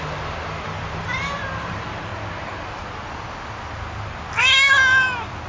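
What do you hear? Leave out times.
A cat meowing repeatedly, about six meows with a low background hum.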